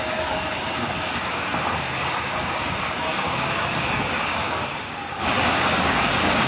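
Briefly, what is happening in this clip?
Homemade used-oil stove burning on forced air.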